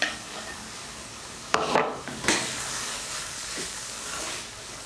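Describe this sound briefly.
A wooden spatula stirring and scraping chicken pieces, curry paste and coconut milk in a stainless steel pan over a steady sizzle.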